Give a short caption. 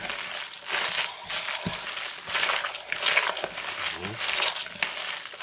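A hand squeezing and turning grated raw potato batter (potato with egg and flour) in a plastic bowl, an irregular run of scrunching strokes.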